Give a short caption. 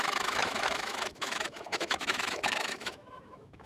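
Bow saw cutting through a wooden board by hand, a steady rasp of back-and-forth strokes with brief pauses.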